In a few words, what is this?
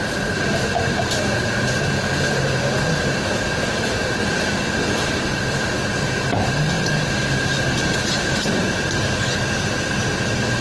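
workshop noise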